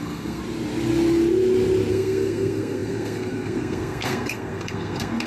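Steady low engine hum that swells between about a half and two and a half seconds in, then eases, with a few light clicks near the end.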